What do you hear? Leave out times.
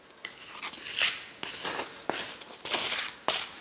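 Gloved hands working crumbly shortcrust pastry dough on plastic film: plastic gloves rustling, the dough squishing, and a plastic scraper scraping through it. The sound is irregular.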